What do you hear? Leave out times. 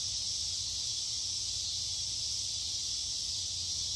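A dense chorus of summer insects making one steady, high-pitched drone that does not let up, with a faint low rumble underneath.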